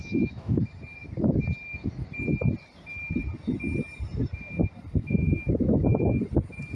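A coach's reversing alarm beeping at an even pace, about three short high beeps every two seconds, over loud, uneven low rumbling from the manoeuvring bus.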